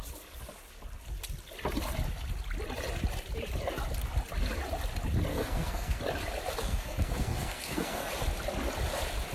Paddle bridge
paddling under Pontoon bridge, Ireland